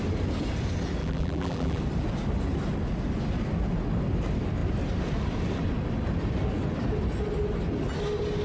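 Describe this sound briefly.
BNSF covered hopper cars of a grain train rolling past close by: a steady rumble of steel wheels on rail with repeated clickety-clack as the trucks cross rail joints.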